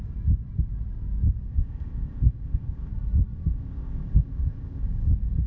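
Soundtrack heartbeat effect: low, regular thumps about two a second over a faint steady drone.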